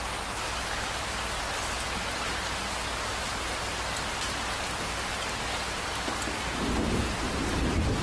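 Steady rain with scattered drop taps. About seven seconds in, a low rumble of thunder builds up and becomes the loudest sound.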